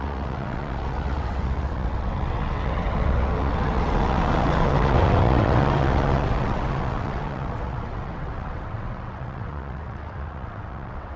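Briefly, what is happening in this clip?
Cars passing on a road.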